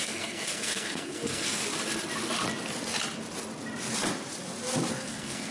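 Handling noise from shopping being dealt with: several sharp knocks and clicks with rustling in between, from plastic carrier bags and bottled groceries and from the phone camera rubbing against clothing.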